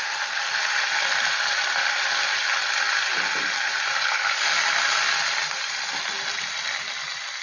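Fresh curry leaves and mustard seeds spluttering and crackling in hot oil, the tadka (tempering) stage. It is a dense, continuous crackle that fades gradually near the end as the leaves' moisture cooks off.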